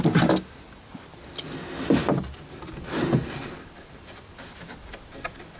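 Clattering and scraping of building timber being handled and knocked into place, in three short bursts with one sharp knock about two seconds in.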